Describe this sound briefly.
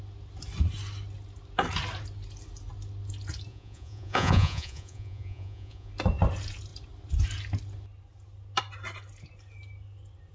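Kitchen sounds of cooking pasta: water dripping in a stainless steel sink as pasta drains in a metal colander, and a series of sharp clinks and knocks of utensils against metal pots and pans, over a steady low hum.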